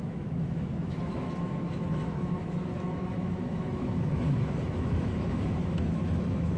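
A vintage Porto tram running along the street, heard from inside the car: a steady low rumble from the wheels and running gear. A faint, steady high tone comes and goes above it.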